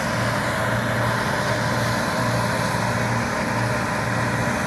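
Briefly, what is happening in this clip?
Zetor 7211 tractor's diesel engine running steadily with a strong low hum, heard from in and around the cab. The engine note changes abruptly a few times.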